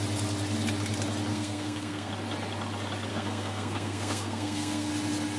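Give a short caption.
Electric sugarcane juice press running with a steady motor hum while its steel rollers crush sugarcane stalks fed through them.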